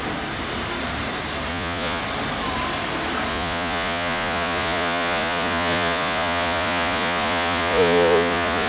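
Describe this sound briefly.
Steady background hubbub of a busy indoor shopping mall: an even rushing hiss of ventilation and crowd noise.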